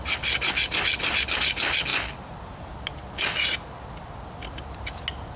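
A large ferrocerium fire steel scraped hard with a striker: a fast run of about eight rasping strokes, then one more about three seconds in, striking sparks onto fine wood curls to light a fire.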